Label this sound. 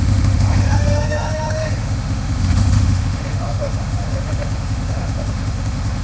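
jeep engine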